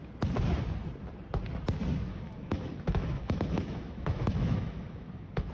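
Fireworks bursting in a rapid, irregular string of sharp bangs, a dozen or so, each trailing off in echo.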